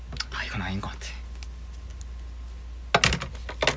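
Brief murmured vocal sound about half a second in, then a quick cluster of clicks and handling noise near the end as a pair of glasses is taken off and swapped, over a steady low hum.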